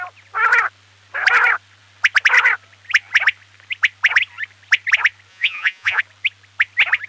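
Recorded quail calls of the kind played to lure quail for hunting. First come a few longer, throaty calls, then a quick run of short, sharp, sliding notes, about two a second, over a faint steady low hum.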